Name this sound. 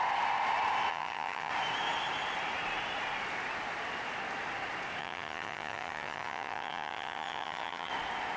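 applause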